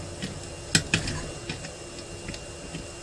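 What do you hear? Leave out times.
Scattered sharp metallic clicks from a ratchet torque wrench working on the cylinder head nuts.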